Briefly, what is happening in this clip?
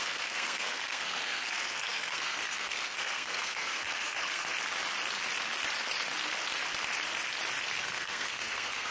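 Theatre audience applauding steadily.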